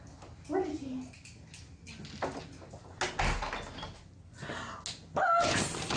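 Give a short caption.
A large cardboard box scraping as it is pushed across the floor.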